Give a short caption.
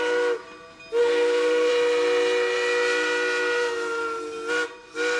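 Narrow-gauge steam locomotive blowing off steam.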